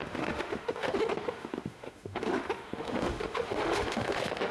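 Inflated red latex balloons in a five-balloon cluster squeaking and rubbing against each other and against hands as they are handled, in many quick irregular squeaks and rubs.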